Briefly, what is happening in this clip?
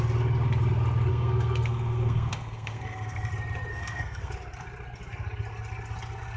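A small ride-on vehicle's motor running as it is driven slowly over grass, a steady low hum with a whine above it that grows louder in several stretches and eases back in between.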